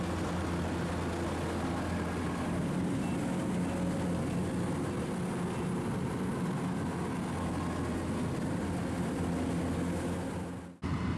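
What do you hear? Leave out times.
Kubota rice combine harvester's diesel engine running steadily while the machine cuts through standing rice.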